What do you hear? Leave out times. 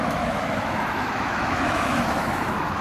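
Busy road traffic: a steady wash of passing cars and tyre noise that swells and fades in slow waves.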